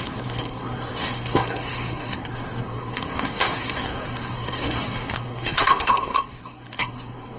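Handling noise of a person shifting about on the plastic sheeting of a crawlspace floor: scattered rustles and scrapes, with a quick cluster of metallic clinks and a brief ringing note about two-thirds of the way through, over a steady low hum.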